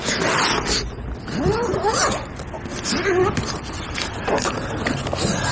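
Zipper on a soft backpack compartment being pulled open, a long scraping run in the first second followed by a few shorter tugs. A few faint sounds that slide up and down in pitch come in a couple of seconds in.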